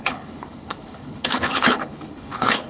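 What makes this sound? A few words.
cassette deck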